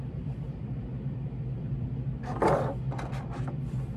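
A brief crinkle of thin plastic wrapping about two and a half seconds in, followed by a few small crackles, as a toy figure is pulled out of its plastic bag, over a faint steady room hum.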